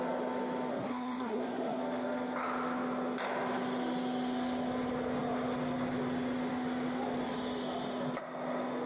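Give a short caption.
Concrete block vibropress running: a steady machine hum under clattering and rattling from the press and its pallets.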